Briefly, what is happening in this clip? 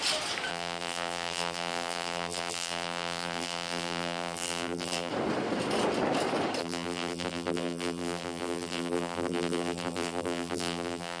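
A freight train of high-sided open coal wagons rolling past: steady rumble and rattle of wheels on rails, with many short clicks and clanks.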